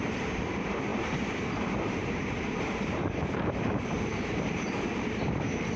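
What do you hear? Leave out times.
Passenger train running through a tunnel, heard from inside the carriage: a loud, steady noise of wheels on rail and running gear, with no let-up.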